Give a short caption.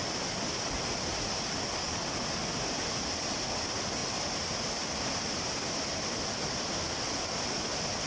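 Wachirathan Waterfall's tall cascade falling onto rocks: a steady, unbroken rush of water.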